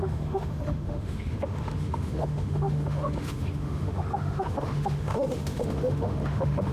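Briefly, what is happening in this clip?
Chickens clucking in short, scattered notes, with a low steady hum underneath.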